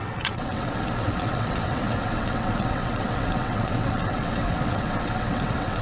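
Steady low rumble of a moving car's cabin, with an even, regular ticking of about three ticks a second that starts about half a second in. A single sharp click comes just before the ticking begins.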